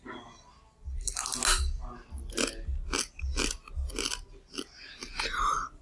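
A thin, crisp tortilla chip (the One Chip Challenge Carolina Reaper chip) bitten and chewed close to the microphone. The loudest crunch comes about one and a half seconds in, followed by steady crunching chews about two a second.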